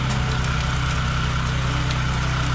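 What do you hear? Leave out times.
Walk-behind rotary tiller's small engine running steadily under load as its tines churn the soil.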